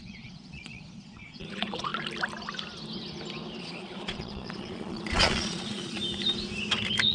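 Birds calling over open water, with a low steady hum that comes in about one and a half seconds in and a single brief knock a little past halfway.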